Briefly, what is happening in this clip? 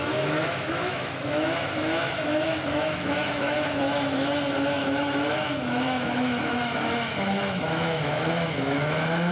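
A car engine revving hard with tire squeal, a car spinning its tires in a burnout.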